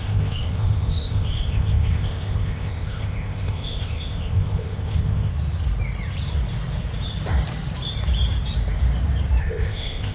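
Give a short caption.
A steady low rumble, like wind on the microphone, under many short, high chirps of birds calling.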